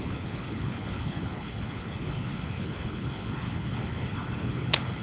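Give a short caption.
Steady high-pitched insect chorus, several unbroken tones at once, over a low steady background noise.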